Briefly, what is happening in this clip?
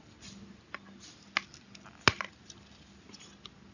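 Scattered small clicks and taps of hand tools working on a smartphone.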